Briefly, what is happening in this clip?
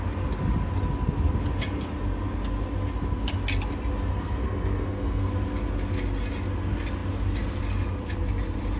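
Heavy earthmoving machine's diesel engine running steadily under load with a deep rumble, with scattered sharp metallic clinks and squeaks throughout.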